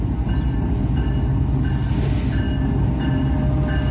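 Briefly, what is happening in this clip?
GEU40 diesel-electric locomotive and its passenger coaches approaching and coming alongside, a low rumble that grows steadily louder as the train nears.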